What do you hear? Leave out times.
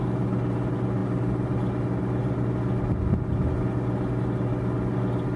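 A steady, low mechanical hum of a motor or engine running at constant speed, with no change in pitch or level.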